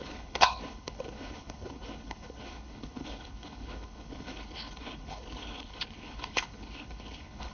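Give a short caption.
Person biting and chewing a block of soft, powdery ice: crisp crunches at irregular intervals between quieter chewing.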